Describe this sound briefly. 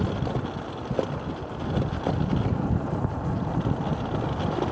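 Wind buffeting the microphone over the crunching rattle of a mountain cart's tyres rolling downhill on a gravel road. The cart is unpowered, so there is no engine.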